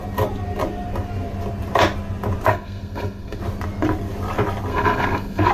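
Spoon stirring and pressing sugar in a pan as it melts for caramel: scattered light taps and scrapes, with two sharper clinks about one and a half seconds in. A steady low hum runs underneath.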